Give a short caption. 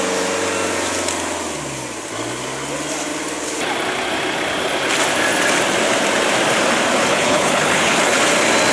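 Engines of modified off-road trophy vehicles revving hard under load as they crawl through mud and over rough ground.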